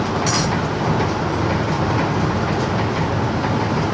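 Chopped onions and tomatoes frying in oil in a nonstick pan: a steady sizzle, with a brief sharp sound about half a second in.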